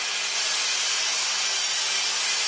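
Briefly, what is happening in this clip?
Angle grinder with a belt-sander attachment running a sanding belt against wood: a steady motor hum under a loud hiss.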